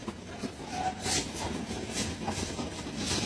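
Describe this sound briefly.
Green glass bangles clinking and scraping against each other and the wooden board as a coil of them is handled, with scattered light clinks over a low background noise.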